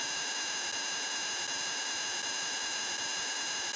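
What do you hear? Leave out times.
Heavily effects-processed, distorted audio: a loud, harsh continuous drone. Its stack of tones creeps slowly up in pitch over a dense hiss, with no breaks.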